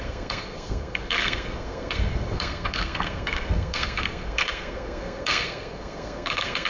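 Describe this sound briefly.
Whiteboard duster rubbing across a whiteboard to wipe it clean: a series of short rasping strokes.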